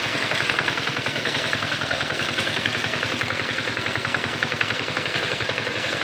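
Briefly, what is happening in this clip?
A Quick Capung Metal hand tractor's small engine running steadily with a rapid, even chugging while it pulls a harrow through a muddy rice paddy.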